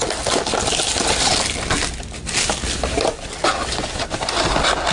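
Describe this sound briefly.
Plastic shrink-wrap crinkling and tearing as it is stripped off a cardboard trading-card box, an irregular run of crackles and small sharp clicks.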